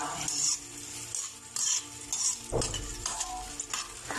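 A metal spoon stirring and scraping around a metal wok in repeated irregular strokes, about two a second, while chopped onion and garlic sizzle lightly in hot oil.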